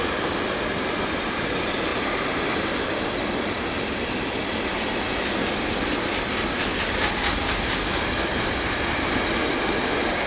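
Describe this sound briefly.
Container freight train passing at speed: a steady noise of wagon wheels running on the rails.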